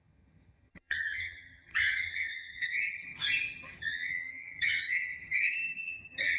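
A small dog whining: a quick run of about seven high-pitched, drawn-out squeaky cries, each about half a second long, starting after a click about a second in.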